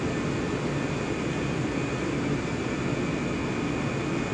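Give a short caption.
HDPE blown film extrusion line running: a constant drone of motors and blowers with a few faint steady whines on top.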